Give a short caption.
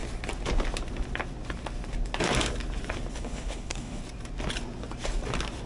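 Clear zip-top plastic bag crinkling and rustling in irregular bursts as skeins of cotton yarn are pulled out of it by hand.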